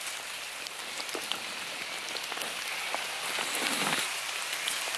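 Rain falling on grass and leaves: an even hiss with scattered ticks of single drops.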